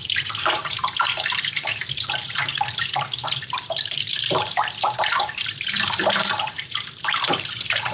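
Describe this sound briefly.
Kitchen tap running into a stainless steel sink while something is rinsed by hand under the stream, with splashing.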